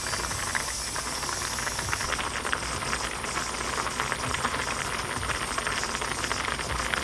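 Kimchi stew boiling hard in a small metal pot: a steady, dense crackle of popping bubbles with a hiss.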